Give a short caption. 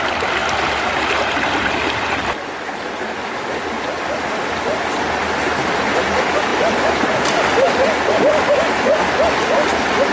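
A shallow rocky stream running and gurgling over a low wall of stones.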